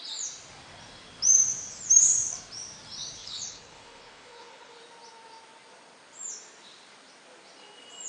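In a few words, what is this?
birds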